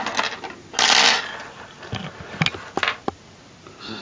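Handling noise: a loud scrape about a second in, then a few sharp light clicks and taps as a plastic collectible figure and its display base are handled close to the camera.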